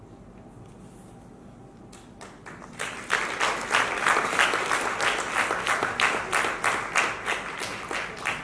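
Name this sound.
applause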